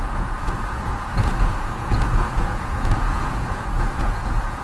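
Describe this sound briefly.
Steady road and engine noise inside a car's cabin cruising at about 50 km/h.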